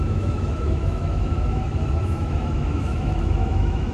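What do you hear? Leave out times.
Electric metro train running, heard from inside the passenger car: a steady low rumble of wheels on rails with a faint, even high whine over it.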